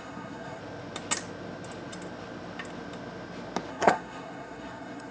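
Multimeter test probes clicking and tapping against a power cord's plug prongs and a metal chassis screw during a continuity check: a few light, scattered clicks, the loudest about three and a half seconds in.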